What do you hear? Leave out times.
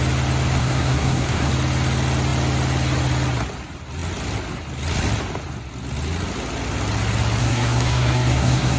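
Jacobs R-755 seven-cylinder four-stroke radial engine running very loud at high revs.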